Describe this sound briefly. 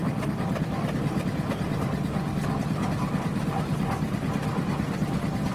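Steam traction engine running as it drives along, a steady rapid clatter of its motion over a steady low hum.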